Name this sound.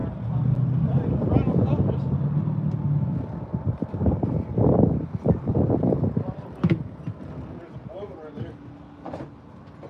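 car engine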